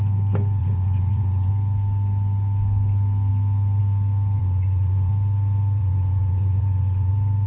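A Fisher & Paykel Gentle Annie top-loading washing machine running, heard from inside its tub: a steady low motor hum with a few steady higher tones over it, and a single knock about half a second in.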